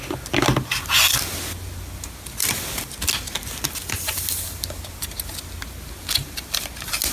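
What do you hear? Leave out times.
Clear plastic packaging tray and its peel-back flap being handled: scattered clicks and crinkles.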